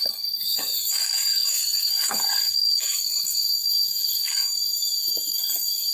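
Steady high-pitched chorus of crickets and other night insects. Scattered short rustles and snaps sound over it, about a second apart in the first half and sparser later, the loudest about two seconds in.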